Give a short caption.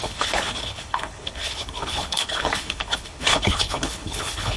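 Paper pattern rustling and small wooden pieces tapping and sliding on a wooden workbench as they are handled, with scattered light clicks.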